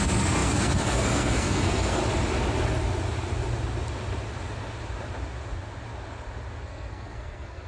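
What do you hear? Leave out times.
Adelaide Metro 3000-class diesel railcar passing close by.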